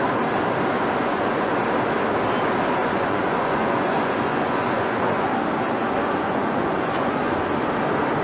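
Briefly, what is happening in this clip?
EM2 electric locomotive running, a steady, even whooshing noise with no distinct tones or knocks.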